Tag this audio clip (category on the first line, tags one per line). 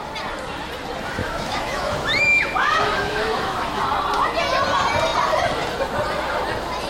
Soundscapes > Urban
children
playground
kidsplaying
schoolyard